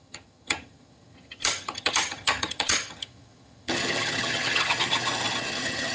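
Sharp snapping clicks of an automatic center punch marking hole locations on an aluminum bracket, a few at first and then a quick cluster of loud ones. About three and a half seconds in, a drill press is running steadily with a constant hum, its bit cutting into the aluminum bracket.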